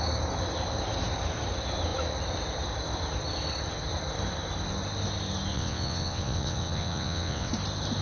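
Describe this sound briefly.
Insects trilling steadily in the background.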